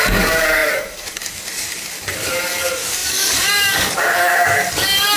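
Lambs bleating: several calls in turn, with a long bleat starting near the end.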